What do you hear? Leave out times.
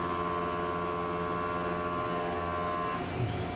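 A Tormach CNC mill's end mill cutting an aluminium block under coolant spray: a steady whine of spindle and cut made of several held tones.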